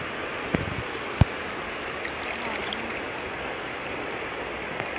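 Steady rush and slosh of shallow water as people wade through it with a hand net, with two sharp knocks about a second in, the second one louder.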